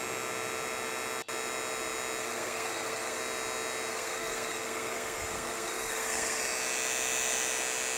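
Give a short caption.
HVAC rotary-vane vacuum pump running with a steady hum while holding a deep vacuum, around 12 microns on the gauge.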